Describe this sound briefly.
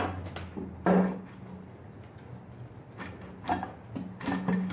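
Metal clunks and knocks as the cast-iron cylinder head of a Ford 7.3/6.9 IDI diesel is worked loose and lifted off the engine block.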